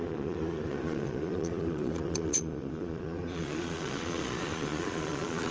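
A steady low machine hum, with a few light metal clicks between about one and two and a half seconds in, the sharpest near the end of them, as pushrods and rocker arms are set into place on a Chrysler 3.3 pushrod V6's cylinder head.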